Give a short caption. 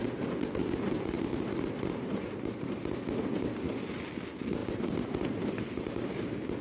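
Fireworks display.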